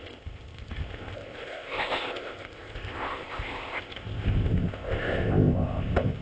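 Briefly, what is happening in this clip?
Mountain bike ride on a dirt trail heard from the rider's camera: tyres rolling and the bike rattling over the ground, with wind rushing on the microphone.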